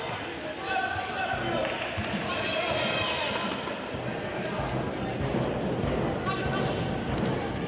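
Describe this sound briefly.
Futsal ball being kicked and bouncing on a hardwood gym floor, with short sharp knocks throughout. Players and onlookers call out over it, and the sound rings in the large hall.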